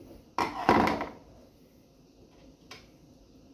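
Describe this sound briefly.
Metal engine parts and hand tools clinking and knocking as a homemade twin-cylinder two-stroke engine is handled and fitted into a scooter frame.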